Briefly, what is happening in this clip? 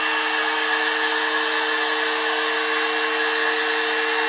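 Router motor running with a steady high tone while the bit cuts wood in a tenoning jig.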